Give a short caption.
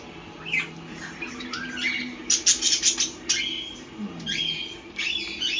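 Pet parrots giving short squawks and chirps, some rising in pitch.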